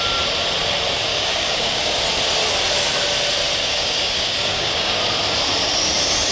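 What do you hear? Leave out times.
Boeing 737-800 jet engines (CFM56-7B turbofans) running at low thrust.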